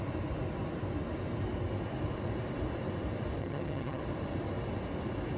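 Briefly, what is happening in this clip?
Car heater blower fan blowing air out of the vents: a steady, unchanging rush of air.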